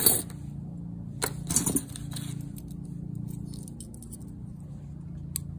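Costume jewelry, a pearl necklace and fine metal chains, clinking and rattling as it is handled and sorted on a table. There are a few sharp clicks, the loudest just after the start and more about one and a half seconds in, over a low steady hum.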